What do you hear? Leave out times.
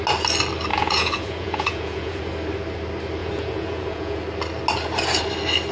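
A metal table knife scraping and clinking against a steel idli mould plate in short bursts, prising freshly steamed suji idlis out of the moulds, over a steady low hum.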